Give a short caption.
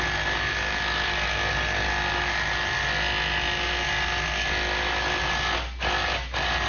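Cordless impact wrench hammering on the threaded rod of a bushing press, pressing a tight control arm bushing into the axle housing's bracket. It starts in short bursts.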